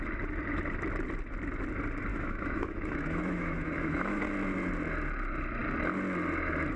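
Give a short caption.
Dirt bike engine running on a rough dirt trail, its revs rising and falling again and again with the throttle.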